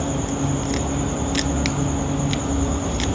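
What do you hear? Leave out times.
Knife cutting through a handful of fresh coriander, making about a dozen short, irregular clicks and snips. A steady hum and a thin high whine run underneath.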